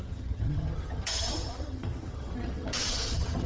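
Steel training swords clashing twice, about a second and a half apart, each a sharp strike that rings on briefly, with a dull thud between them.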